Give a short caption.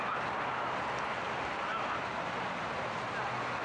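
Outdoor ambience.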